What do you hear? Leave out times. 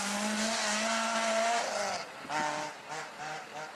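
Rally cars driven hard on a gravel stage, one after another. Their engines rev up and down through gear changes.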